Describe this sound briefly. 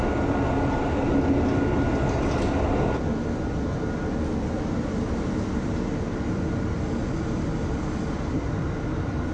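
Interior noise of a KiHa 183 series diesel express railcar.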